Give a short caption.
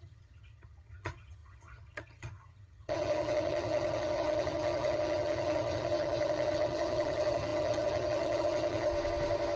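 Mini lathe's motor whining steadily as it spins the four-jaw chuck. A few light clicks come first.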